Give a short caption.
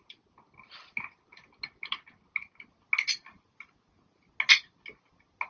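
Hand screwdriver driving a screw into a baby rocker's frame.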